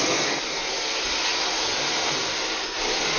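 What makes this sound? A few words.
sprayer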